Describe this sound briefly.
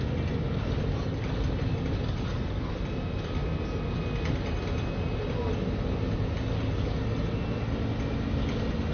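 Cabin sound of a MAN 18.240LF single-deck bus under way.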